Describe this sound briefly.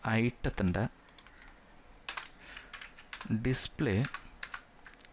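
Typing on a computer keyboard: a scattered, irregular run of keystroke clicks.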